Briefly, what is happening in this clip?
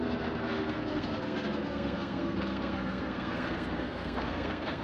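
A formation of three WWII piston warbirds flying past: a P-38L Lightning with twin Allison V-12s, an F4U-4 Corsair and a B-25 Mitchell with radial engines, their propeller engines droning together. The engine note sinks slowly as they go by.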